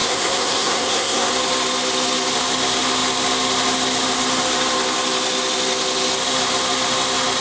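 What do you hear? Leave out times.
Belt grinder running, with a hardened steel knife blade held against the abrasive belt for finish grinding.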